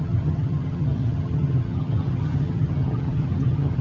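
Steady low machine hum from commercial kitchen equipment running, unbroken and even in level.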